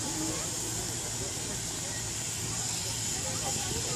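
Diesel shunting locomotive's engine running steadily with a low hum as it passes close below.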